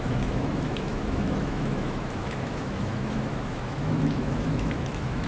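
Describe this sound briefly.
Steady rain falling.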